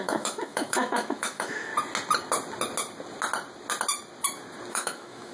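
Two dachshunds tugging and mouthing a plush toy: an irregular run of short, sharp squeaks and clicks, two or three a second, that stops about a second before the end.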